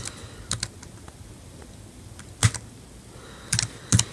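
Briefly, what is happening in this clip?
Typing on a laptop keyboard: irregular key taps with a few harder strikes.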